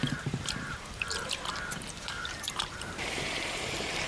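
Wet, soaked basmati rice dropped by hand into a pot of boiling water, with light clicks and patter of grains, while a bird calls repeatedly in the background. About three seconds in, a steady hiss of the boiling pot takes over.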